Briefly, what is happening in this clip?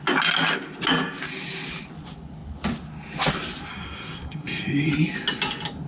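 Hand ratchet tightening fasteners on the generator's fan housing: short runs of ratchet clicks and clinks of tool on metal.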